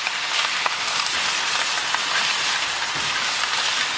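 Butter, garlic cloves and rosemary sizzling hard around two steaks in a very hot cast iron skillet, a steady sizzle with a few small pops.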